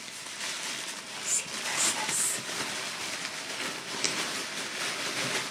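Tissue paper rustling and crinkling as it is handled, with a few sharper crackles between about one and a half and two and a half seconds in.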